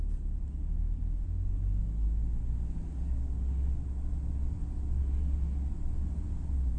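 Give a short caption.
Toyota Coaster LPG minibus heard from inside the cabin: the engine runs steadily.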